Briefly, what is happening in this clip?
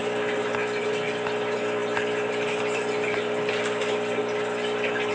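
Steady background hum with an even hiss: a constant tone and several fainter steady tones under a smooth rushing noise, unchanging throughout.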